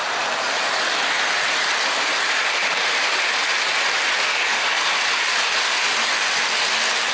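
Model train running along its track close by: a steady rushing rattle of wheels and motor, a little louder from about a second in until near the end.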